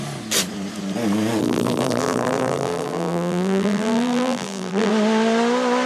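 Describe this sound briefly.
Rally car engines at full throttle, among them a Porsche 911 and a Subaru Impreza, revving up and dropping back through gear changes as the cars pass one after another.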